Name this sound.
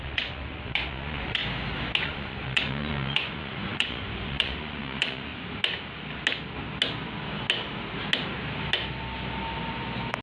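hammer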